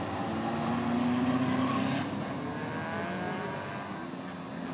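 Engines of skid-plate race cars revving up and down, loudest a second or two in, over a steady grinding noise from steel skid plates dragging and sparking on the asphalt.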